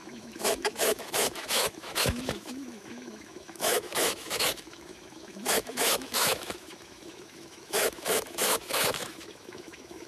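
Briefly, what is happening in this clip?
Repeated scraping strokes, as of something rubbed or sawn back and forth against a hard surface, coming in short runs of three to five quick strokes with brief pauses between.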